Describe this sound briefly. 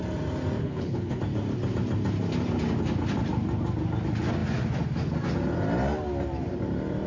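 Street traffic: motor vehicle engines running steadily.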